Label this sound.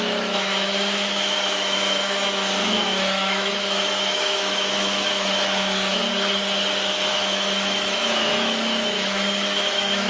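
orbital sander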